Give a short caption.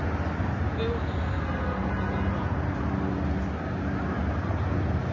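Steady road traffic on a busy city street: a continuous rumble of passing cars with tyre noise, mixed with faint voices of people nearby.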